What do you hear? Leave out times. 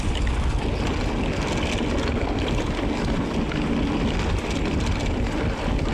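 Wind buffeting a GoPro's microphone while a mountain bike rides along a dirt trail: a steady low rumble of wind and tyres on dirt, with small scattered clicks and rattles from the bike.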